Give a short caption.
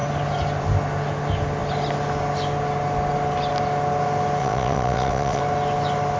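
JR Hokkaido 711 series electric train standing still, its onboard equipment giving a steady hum of several held tones.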